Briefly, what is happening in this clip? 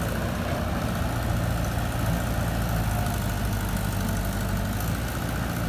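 Heavy diesel engines of a Caterpillar excavator and a dump truck running steadily while the excavator loads soil into the truck.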